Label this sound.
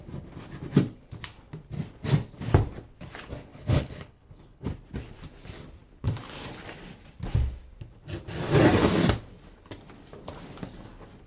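rubbing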